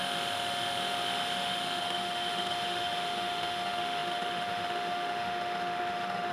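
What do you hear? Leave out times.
Metal lathe running under a facing cut.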